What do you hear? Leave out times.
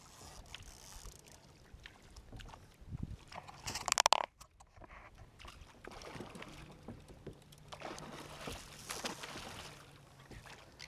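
Water lapping and sloshing against a kayak's hull, with scattered knocks and taps of gear on the hull.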